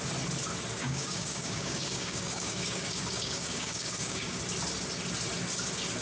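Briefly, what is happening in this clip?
Shower spray running steadily, water splashing onto a person and the tiled wall of the stall.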